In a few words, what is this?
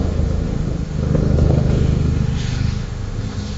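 cat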